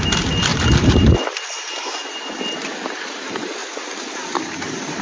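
Street noise while walking in a town centre. A loud low rumble cuts off sharply about one and a half seconds in, followed by quieter traffic hum and a few knocks near the end.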